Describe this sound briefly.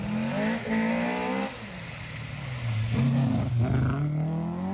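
Rally car at full throttle on a gravel stage, its engine climbing in pitch through several pulls between gear changes.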